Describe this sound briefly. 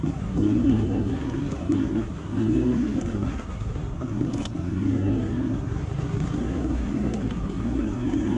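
Enduro dirt bike engine running as the bike is ridden over a rough trail, its revs rising and falling with the throttle, with a few brief knocks from the bike over the ground.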